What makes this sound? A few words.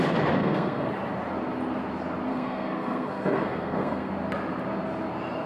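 baseball bat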